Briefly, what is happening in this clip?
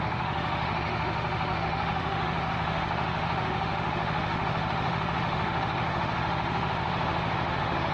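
Generator set's engine running steadily.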